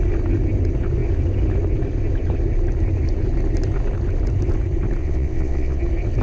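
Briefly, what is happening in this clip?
Heavy wind rumble on the microphone of a mountain bike ridden at race pace, with scattered clicks and rattles from the bike and tyres over the trail.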